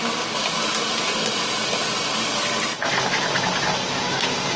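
Spoon stirring thick palm-fruit batter in a glass bowl, faint, with a few light clicks of the spoon against the glass over a steady background hiss.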